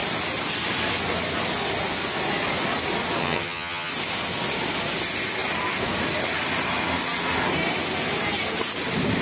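Steady, even hiss and whirr of a garment factory sewing floor, with industrial sewing machines running.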